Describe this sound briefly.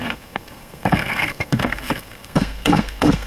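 Hand saw cutting through wooden boards in quick back-and-forth strokes.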